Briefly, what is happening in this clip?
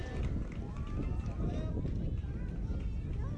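Indistinct voices of players and spectators chattering and calling out, over a steady low rumble of wind on the microphone.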